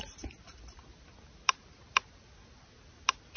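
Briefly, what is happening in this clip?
Four short, sharp clicks in two quick pairs.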